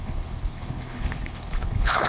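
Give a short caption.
Water sloshing and lapping around a kayak on open water over a low steady rumble.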